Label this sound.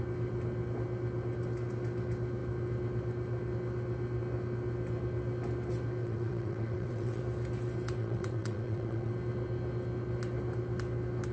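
rat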